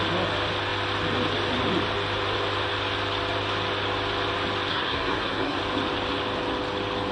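Steady machine hum with a few constant tones from the working scale model of the Maeslantkering storm surge barrier, running as its two barrier arms are driven slowly shut across the water.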